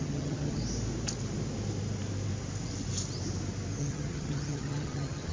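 Outdoor ambience: a steady low rumble with a few faint high chirps and light clicks. The sound cuts out completely for a moment near the end.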